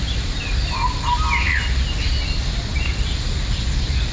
Beitou, Taipei - Morning
Morning in the park, Sony PCM D50 + Soundman OKM II
台北市 (Taipei City), 中華民國, 22 June 2012